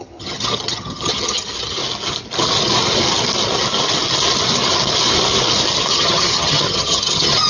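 Plastic mailer bag crinkling and rustling as hands open it and pull out a toy, faint at first and louder from about two seconds in, with a few sharp crackles.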